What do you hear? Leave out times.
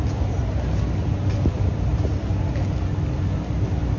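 Hummer H2's V8 engine running as the truck creeps forward at walking pace, a steady low rumble, with wind on the microphone.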